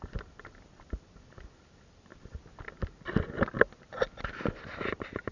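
Kayak paddle splashing and dripping water, heard as faint, irregular small clicks and patters that thicken into a denser spell of splashing about two and a half seconds in.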